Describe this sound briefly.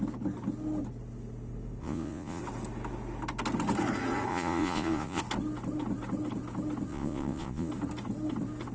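Epson XP-255 inkjet printer printing, its print head running back and forth in a quick, even rhythm.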